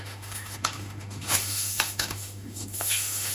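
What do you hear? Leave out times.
A sheet of A4 paper being folded and creased by hand: faint rustling and crinkling with a few soft ticks, over a low steady hum.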